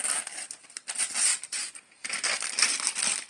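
Gift-wrapping paper being torn and crinkled as a present is unwrapped, in uneven bursts with a brief pause about two seconds in.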